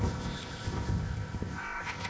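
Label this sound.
animal calls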